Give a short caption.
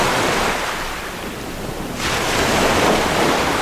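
Soft ocean waves washing in, two swells.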